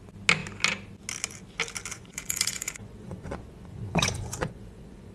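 Tiny ceramic bowls clinking, then dry grains rattling and pattering into a small ceramic bowl. About four seconds in there is a short rush of water from a miniature tap into the bowl.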